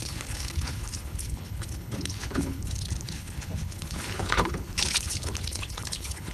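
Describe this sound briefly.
Water pouring from a plastic pipe and splashing onto the ground as hands are rinsed under the stream.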